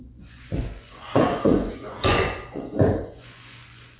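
A crystal trophy and its base knocking and scraping against a shelf as it is worked into a tight custom-made slot: about five separate knocks, the sharpest a glassy clink about two seconds in.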